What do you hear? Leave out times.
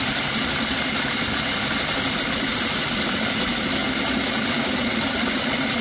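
Motor-driven 3D-printed plastic planetary gearbox spinning fast.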